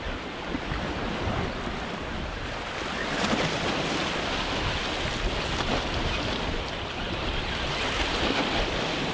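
Small waves washing against a rocky shoreline, with wind blowing across the microphone: a steady rushing noise.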